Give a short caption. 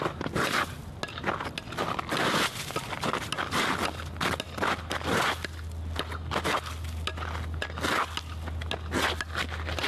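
Homemade wooden pickaxe chopping into a patch of ice.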